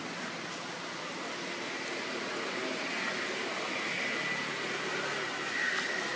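Steady outdoor background hiss, with a faint high whine joining about halfway through; the sound cuts out abruptly near the end.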